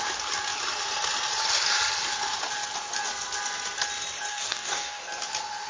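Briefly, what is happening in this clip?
Battery-powered Tomy toys running: small motors whine steadily under a dense, rapid clicking and rattling of plastic mechanisms.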